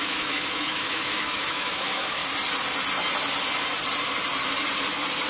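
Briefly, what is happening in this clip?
Band sawmill running steadily, its blade cutting lengthwise through a teak log: an even, unbroken machine noise.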